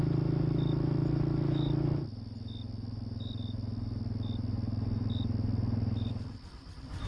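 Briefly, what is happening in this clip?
Motorcycle engine running steadily.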